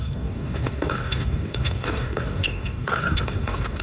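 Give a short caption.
Pickleball rally.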